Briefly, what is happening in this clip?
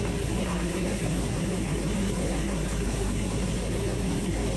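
JCB 3DX backhoe loader's diesel engine running steadily while the backhoe arm digs into the hillside soil.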